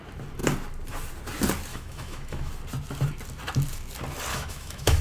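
Packaging being handled and opened: irregular rustling and crinkling with several knocks, the loudest about five seconds in.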